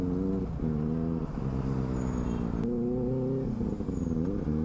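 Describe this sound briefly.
Benelli TNT 600i's inline-four engine through an aftermarket IXIL exhaust, under way.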